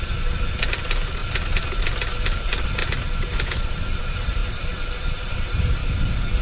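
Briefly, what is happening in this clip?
Wind rushing and buffeting over the microphone while a bicycle rides along a paved road.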